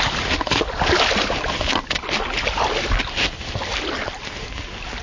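Fishing line being hauled in hand over hand out of the water: a jumble of water noise, rustling and short clicks right at an action camera held in the teeth. Louder at first, then quieter.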